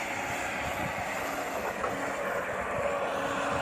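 Steady outdoor background noise with a faint, even engine hum from construction machinery.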